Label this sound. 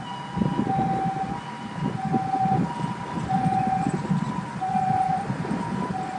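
siren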